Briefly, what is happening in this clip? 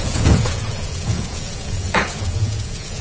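Handling noise: four short clicks and knocks as a small portable monitor and cable plugs are moved about on a workbench, over a low steady hum.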